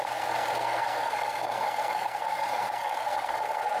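Central Machinery bench belt sander running steadily, with a small wooden plug held against the moving belt and being sanded down.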